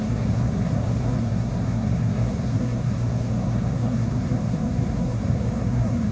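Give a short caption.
Diesel engines of a New Holland combine harvester and a John Deere tractor running at a steady speed, a continuous drone with a steady hum, as the combine unloads canola into the grain cart.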